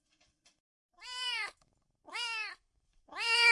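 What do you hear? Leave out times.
A cow gives a short low moo that falls in pitch.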